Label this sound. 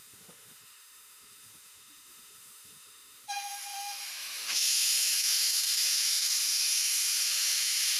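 steam locomotive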